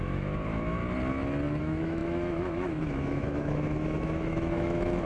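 KTM Duke 200's single-cylinder engine accelerating hard through the gears as the bike is ridden. The engine note rises over the first two seconds, dips briefly at a gear change about two and a half seconds in, then climbs slowly again, with another shift near the end.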